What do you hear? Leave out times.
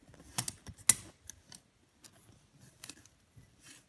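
Metal tape measure being handled: a scattering of irregular short clicks and light rattles.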